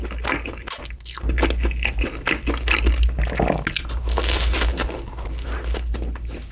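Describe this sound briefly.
Close-miked chewing and crunching of a crumbly streusel-topped bun: a steady run of small crackling, wet chewing clicks with a few sharper bites.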